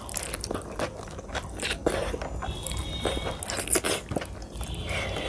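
Close-miked eating sounds: a person biting and chewing food eaten by hand, with irregular crunches.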